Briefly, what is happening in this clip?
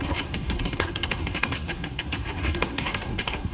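1500-grit wet sandpaper rubbed by hand over the fresh clear coat of a painted Harley-Davidson fuel tank, making a fast, irregular, scratchy patter of short strokes as it cuts down the orange peel.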